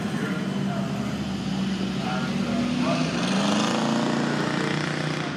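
Classic car engine running steadily as the car drives along the hill climb track, its note rising a little and growing loudest about three and a half seconds in, then falling away near the end.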